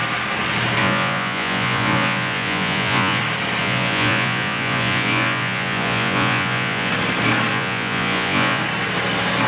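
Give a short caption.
Ramco 30 HP plastic granulator running, its three-blade rotor chopping white plastic pipe fed into the throat: a loud, steady machine sound with irregular crackle from the plastic being cut.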